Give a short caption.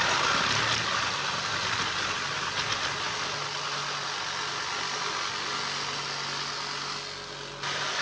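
Corded jigsaw cutting a circle out of thin galvanized steel sheet, blade sawing steadily through the metal.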